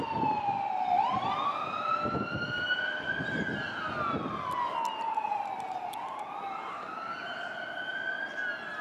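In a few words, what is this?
fire engine siren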